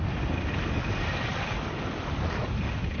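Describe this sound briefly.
Wind rumbling on a skier's body-worn camera microphone at speed, with skis hissing over groomed snow.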